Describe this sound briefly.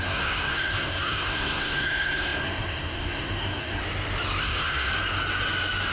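Tiny brushed-motor micro whoop drone whining in flight, the pitch wavering with the throttle.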